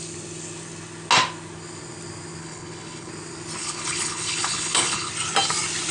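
A metal spoon stirring butter and corn flour in a stainless steel pot just after the water has gone in. There is one sharp knock of the spoon on the pot about a second in. From about three and a half seconds in, sizzling and scraping grow louder, with a couple of clinks, over a steady low hum.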